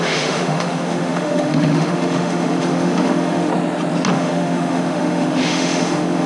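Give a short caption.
Steady low hum of workshop room tone, with a few light clicks and taps as laser-cut plywood hull parts are handled and fitted together.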